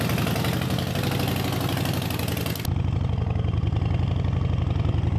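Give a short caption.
Harley-Davidson Forty Eight's air-cooled 1200 cc V-twin running through Vance & Hines Shortshots exhaust pipes.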